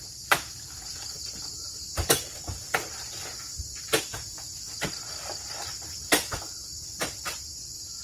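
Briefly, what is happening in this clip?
Irregular thuds and knocks as oil palm fruit bunches are lifted on spiked poles and thrown into a small lorry's cargo bed, over a steady high-pitched insect drone.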